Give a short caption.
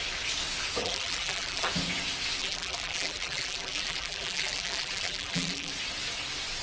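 Whole flour-coated chicken frying in hot oil in a pan: a steady sizzle with scattered pops and crackles.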